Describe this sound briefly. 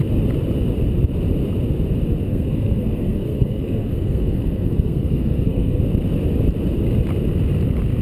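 Wind buffeting over the camera on a ParkZone Radian RC glider in flight, a steady low rumbling rush.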